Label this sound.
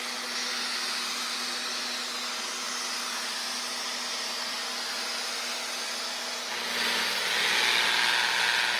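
robot vacuum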